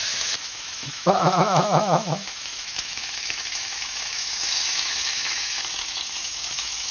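Lamb chops searing in hot olive oil in a skillet, with a steady sizzle as the pieces are laid in and shifted with tongs. A short, wavering hum about a second in is the loudest moment.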